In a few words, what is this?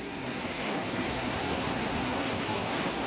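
waterfall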